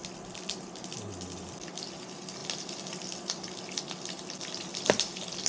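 Food sizzling in a pan on an induction cooktop: a steady crackle. About four and a half seconds in, a knife knocks sharply against a cutting board.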